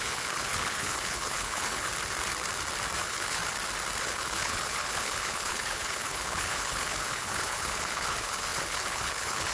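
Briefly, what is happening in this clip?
Freshly rebuilt Bosch blower motor and squirrel-cage fan of a 1981 VW Rabbit running in its housing.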